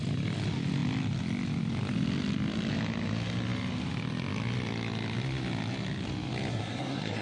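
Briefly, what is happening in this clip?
Several pit bike engines racing together, revving up and down in overlapping rises and falls of pitch.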